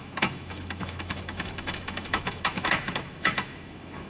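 Small screwdriver tightening the clamp screw of a PCB screw terminal block on a wire, heard as a string of light, irregular clicks and ticks.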